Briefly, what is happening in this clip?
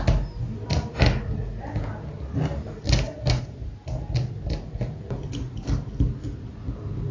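A wooden toothpick scraping and picking grime out of the engraved pattern of a small brass vase.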